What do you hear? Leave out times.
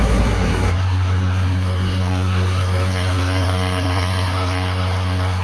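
JNR DE10 diesel-hydraulic locomotive's V12 diesel engine idling: a loud, steady low drone.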